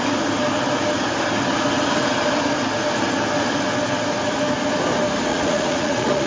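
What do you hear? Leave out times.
Running noise of a regional train of n-Wagen coaches hauled by a Class 185 electric locomotive, heard from aboard, with a steady humming tone throughout.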